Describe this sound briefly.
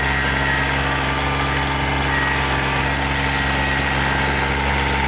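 Kubota BX compact tractor's three-cylinder diesel engine running at a steady, even speed, with a few faint clicks.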